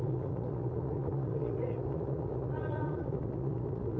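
Steady wind and tyre rumble of a moving bicycle on a paved path, with one short, high pitched voice call from someone ahead about three seconds in.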